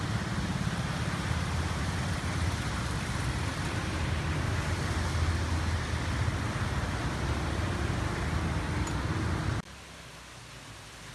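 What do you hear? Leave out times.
Traffic driving through a flooded street in heavy rain.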